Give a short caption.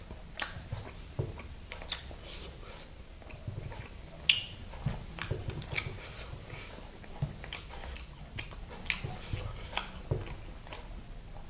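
A person chewing and smacking while eating chicken wings and rice by hand: an irregular run of short mouth clicks and smacks.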